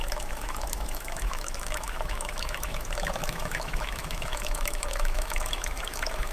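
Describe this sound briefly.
Water trickling from a pipe into a metal stock tank, a steady splashing dribble.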